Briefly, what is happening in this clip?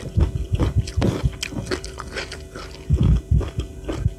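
Close-miked chewing and crunching of a hand-fed mouthful of rice with raw leafy greens and chili sambal, with scattered small wet clicks and a few low thumps.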